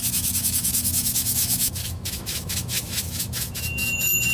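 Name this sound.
rubbing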